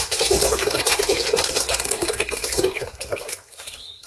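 Evaporated milk poured from a can in a steady stream into milky liquid in a plastic pitcher, splashing; the stream thins and stops about three seconds in.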